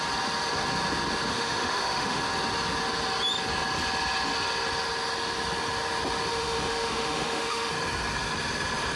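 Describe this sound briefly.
A Mumbai suburban electric local train running: a steady rumble and rattle with a few steady humming tones over it.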